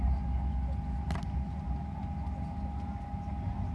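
Airliner cabin noise while taxiing: a steady low rumble with a constant thin whine over it, and two sharp clicks, one right at the start and one about a second and a half later.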